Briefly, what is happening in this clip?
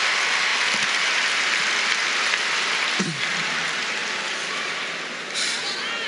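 A large audience in an arena applauding, a dense steady clatter of many hands.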